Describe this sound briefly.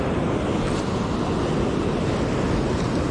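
Ocean surf breaking and washing up the shore in a steady rush of noise.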